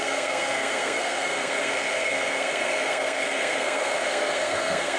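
A Stampin' Up! heat tool (embossing heat gun) running steadily, an even blower hiss with a thin steady high whine, as it melts white embossing powder to a raised, shiny finish.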